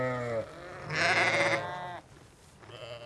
Kentmere, Cumbria, UK - Amy Black's Rough Fell sheep
This is a recording of Amy Black's Rough Fell sheep. These are just the yowes; the recording was made in Winter, when the tups (rams) are separated from the yowes, (ewes) to make sure that lambing doesn't go on late into the summer. These Rough Fell sheep are a prize-winning flock and so very friendly and used to having a lot of human handling. In the recording you can faintly hear Margaret Black talking to the sheep; she is Amy's mother. Margaret's mother before her (Clara Black) was also a shepherd. She is retired now, (as much as any Cumbrian farmer is ever "retired") but still a massive fan of the Rough Fell breed. We took hay up to these sheep on a quad bike, which is why they came up so close to us, and which is what you can hear them all munching.
10 January 2012